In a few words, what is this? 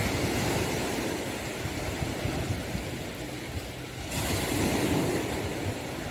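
ocean waves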